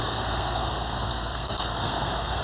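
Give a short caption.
Computer keyboard keys tapped: two taps.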